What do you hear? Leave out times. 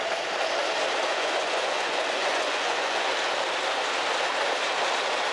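Long ČD Cargo freight train of hopper wagons, hauled by electric locomotive 163.030, rolling past close by.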